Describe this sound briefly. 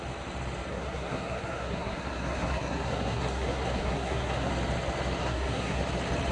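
Ford farm tractor engine running steadily under load as it hauls a heavy cassava trailer up a slope.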